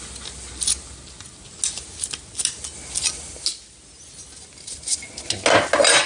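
Pliers working a thin, bent sheet-metal safety cover to straighten it: a run of sharp metallic clicks and clinks. About five and a half seconds in comes a louder scraping clatter as the cover is put down on the bench, then one more knock near the end.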